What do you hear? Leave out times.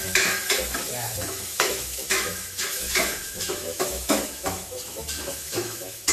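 A metal ladle stirs in a stainless steel pot, scraping and clinking irregularly against the pot, over the sizzle of garlic and onion being sautéed.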